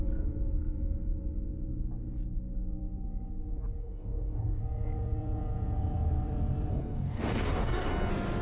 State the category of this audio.
Sound effects > Other